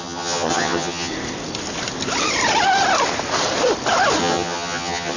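Person climbing into a nylon Mobi Garden tent: a couple of soft knocks, then the tent's zipper pulled in two strokes, a rasping sound that wavers in pitch with the pull.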